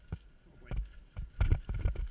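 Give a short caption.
Mountain bike riding fast down a leaf-covered dirt singletrack.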